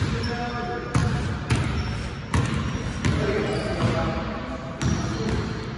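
Basketball bouncing on a hardwood gym floor in play, sharp thuds about once a second, with players' voices calling out around it, echoing in an indoor gym.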